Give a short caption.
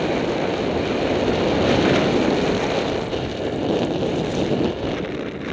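Wind rushing over the camera microphone, with a snowboard sliding and carving on groomed snow.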